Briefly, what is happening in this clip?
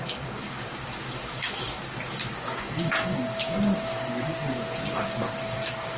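Close eating sounds.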